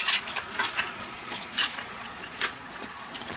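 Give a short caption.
Firefighting suction hose sections and their metal couplings being laid down and joined by hand.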